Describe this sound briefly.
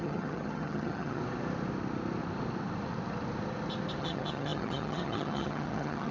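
Motorcycle riding in traffic: steady engine and road noise.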